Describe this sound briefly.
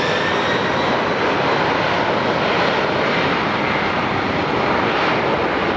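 Boeing 747-400's four General Electric CF6 turbofans spooling up to takeoff thrust: the roar comes in abruptly.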